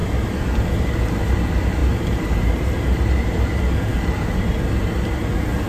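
Steady low rumble of a vehicle driving on a gravel road, heard from inside the cab: tyre and road noise over the engine.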